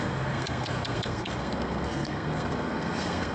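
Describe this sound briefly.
Sharp metal clicks of motorcycle keys on a ring and the lock they are worked in by hand.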